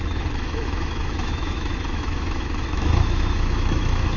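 Mahindra tractor's diesel engine running as the tractor creeps slowly over loose soil, getting louder about three seconds in.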